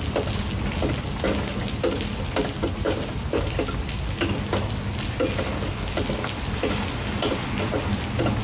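Rain falling, with single heavy drops tapping sharply and irregularly close by, several a second, over a steady hiss and a low rumble.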